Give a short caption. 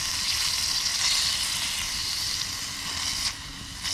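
Sliced mushrooms frying in oil in a pan over a low fire.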